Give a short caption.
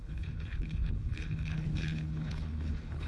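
Chairlift haul rope running over a lift tower's sheave wheels.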